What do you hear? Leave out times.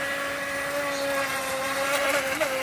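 Feilun FT012 RC racing boat's brushless motor running at speed.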